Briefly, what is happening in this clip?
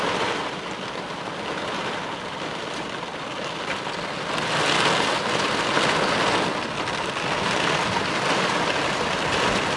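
Heavy wind-driven rain pounding on the car's roof and windshield during a severe thunderstorm, a dense hiss that swells and eases several times in gusts.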